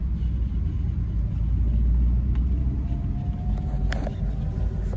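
Steady road and engine rumble inside a moving car's cabin, with a large truck passing close alongside near the end. About four seconds in there is a short clatter.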